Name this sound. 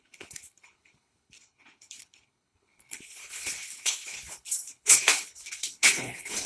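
strip curtain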